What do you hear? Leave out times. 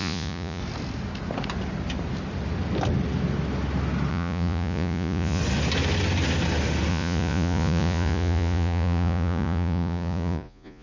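A car engine running steadily.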